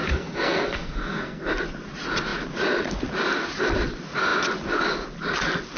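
A walker's breathing close to the microphone, quick even breaths about two a second, with footsteps on stone steps.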